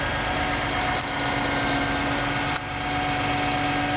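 Truck's diesel engine running steadily while driving the knuckle-boom crane's hydraulics, with a steady whine held over the rumble. Two sharp clicks, about one and three seconds in.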